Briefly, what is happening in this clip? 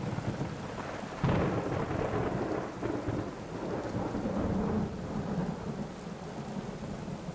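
Steady rain falling on wet pavement.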